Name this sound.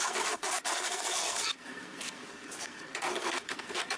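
handsaw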